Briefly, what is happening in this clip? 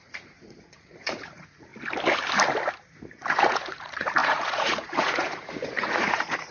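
Gumboots wading through shallow muddy water in a drained fish pond, sloshing and splashing in irregular steps, with short pauses between them.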